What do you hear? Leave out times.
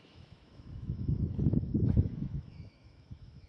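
Slow footsteps scuffing on a gritty concrete floor, with small birds chirping now and then.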